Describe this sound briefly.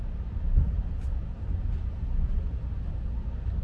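Keihan limited express electric train heard from inside the passenger car while running, a steady low rumble of wheels and motors.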